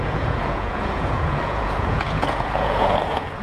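Skateboard wheels rolling on rough pavement with a steady rumble, with a few sharp clicks from the board. Near the end comes a scraping grind as the board slides along a ledge.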